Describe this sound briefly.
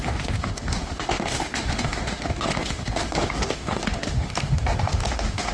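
Hooves of walking horses clopping on a stony dirt trail, an irregular run of hoof strikes one after another.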